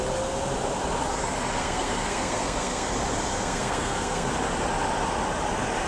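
Steady road traffic noise: cars passing on a multi-lane street.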